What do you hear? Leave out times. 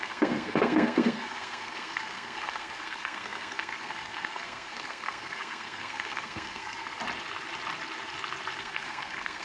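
Onions frying in oil in a pot, a faint steady sizzle, broken by clinks and scrapes of a metal spoon against the pot as spices are added.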